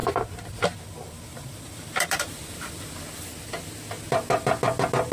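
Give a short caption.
A thin 0.7 mm aluminium baking pan being handled.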